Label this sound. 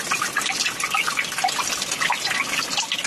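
dripping water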